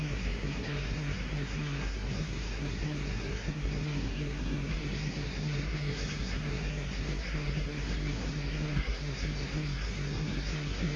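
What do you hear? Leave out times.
Steady electrical hum and hiss on a nest webcam's audio feed.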